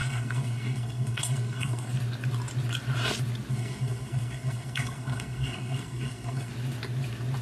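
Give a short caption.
A person chewing a mouthful of Froot Loops cereal with marshmallows in milk, with soft wet crunching and a few sharp clicks spaced out along the way, over a steady low hum.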